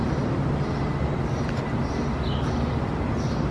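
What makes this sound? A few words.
birds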